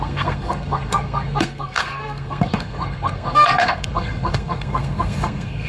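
Cleaver chopping into palm fruit on a wooden chopping board: a few sharp knocks, the loudest two about a second and a half and one and a half seconds in. Chickens cluck in the background, a burst of clucks near the end.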